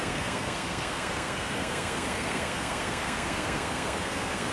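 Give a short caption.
Steady, loud rushing of a whitewater rapid, with water pouring around and over boulders close by.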